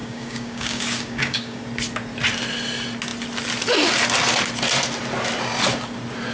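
Thin clear plastic bag crinkling and rustling in irregular bursts as a plastic model-kit sprue is handled inside it.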